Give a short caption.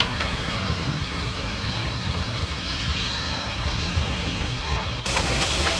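Britten-Norman Islander's twin piston engines and propellers running as the small aircraft lands.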